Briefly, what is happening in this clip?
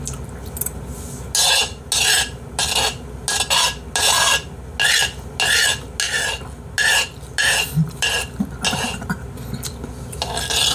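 Spoon scraping the inside of a bowl to get out the last of the porridge.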